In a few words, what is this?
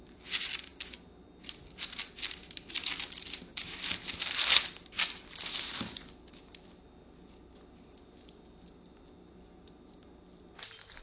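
parchment paper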